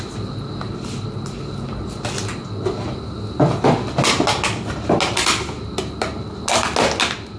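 Thin clear plastic food container crackling and clicking as it is handled and opened, in a burst of sharp crinkles about three and a half seconds in and another about six and a half seconds in.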